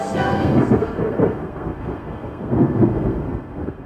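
A long rumble of thunder, rising and easing in uneven swells and fading away near the end.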